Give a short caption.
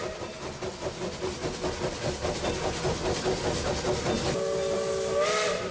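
Steam locomotive's whistle blown for a road crossing.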